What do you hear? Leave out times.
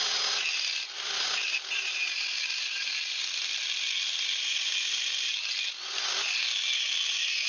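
Small electric angle grinder cutting into the cast-iron edge of a 3.4 pushrod V6 engine block.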